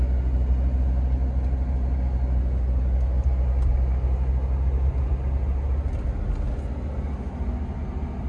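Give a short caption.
The 300SD's 3.0-litre turbo-diesel inline-five running, heard from inside the cabin.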